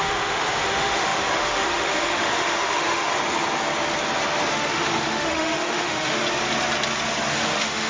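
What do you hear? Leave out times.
Large Case IH Steiger and Quadtrac four-wheel-drive tractor diesel engines running under load while pulling tillage and seeding implements across a field, in successive clips.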